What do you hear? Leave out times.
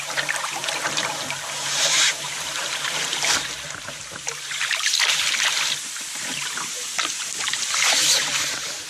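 Canoe paddle strokes in calm river water.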